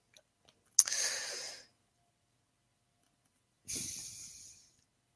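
Two breaths into a close headset microphone: a sharp one about a second in and a longer, fading one like a sigh about four seconds in, with a few faint clicks between.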